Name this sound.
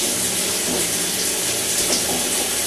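running water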